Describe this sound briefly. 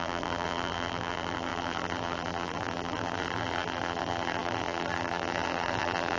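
A truck engine running steadily, with no change in speed, under an even hiss and a faint steady high tone.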